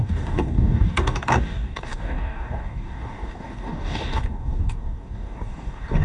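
Sharp clicks and knocks on a fibreglass fishing boat, a quick cluster of them about a second in and a few more later, over a steady low rumble of wind and water.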